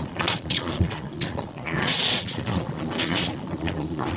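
Close-miked mouth sounds of a person eating black bean noodles: wet chewing and lip smacking throughout, with one longer, louder slurp of noodles about two seconds in.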